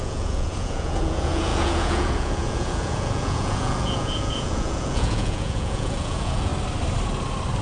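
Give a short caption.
Yamaha R15 V4 motorcycle's single-cylinder engine running under way, its pitch climbing and dropping as it accelerates and changes gear, with a heavy low rumble throughout.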